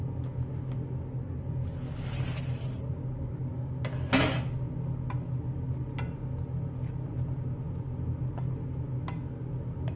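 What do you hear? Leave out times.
A steady low electric motor hum runs under faint taps and scrapes of a wooden spatula stirring in a frying pan.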